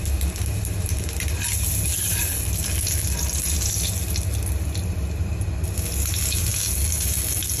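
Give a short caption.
An egg sizzling as it fries in oil in a nonstick frying pan, over a steady low hum. A spoon and a silicone spatula tap and scrape against the pan now and then.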